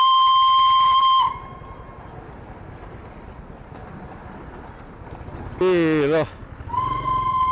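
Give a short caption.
Steam whistle of the Darjeeling Himalayan Railway locomotive sounding in four long, steady, single-pitch blasts.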